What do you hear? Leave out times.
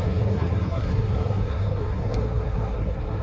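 Manual truck's engine and road noise heard from inside the cab under throttle. The engine note climbs slowly as the truck gathers speed, levels off.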